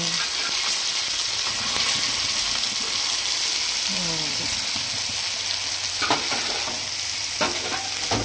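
Whole masala-coated fish sizzling steadily in oil on a flat dosa griddle, with a metal spatula pressing on it. A couple of sharp knocks sound near the end.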